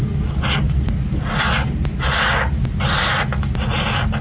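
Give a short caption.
Felt-tip marker drawing on sketchbook paper: a series of short scratchy strokes as lines are drawn, some quick, some longer, over a steady low hum.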